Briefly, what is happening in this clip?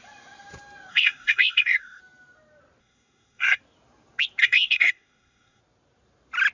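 Red-whiskered bulbul giving short, sharp chattering calls again and again, the 'ché chéc' decoy calls used to lure wild bulbuls, with a few short whistled notes that slide down in pitch.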